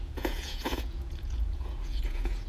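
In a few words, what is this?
eating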